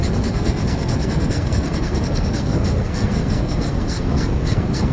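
Toothbrush bristles scrubbing dust off the plastic blades of a laptop cooling fan, a run of quick scratchy strokes that thins out near the end, over a steady low rumble.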